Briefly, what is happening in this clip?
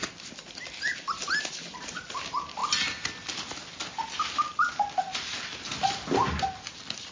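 A litter of Border Collie puppies, nearly four weeks old, whimpering and squeaking in many short, high yips scattered throughout, with paws scratching and rustling the newspaper on the pen floor.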